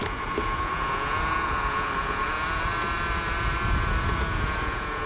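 A steady high-pitched hum, with a wavering droning tone above it from about a second in that stops near the end.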